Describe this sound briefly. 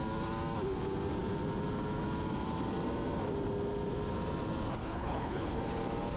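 Aprilia RSV4 Factory 1100's V4 engine pulling hard at full speed.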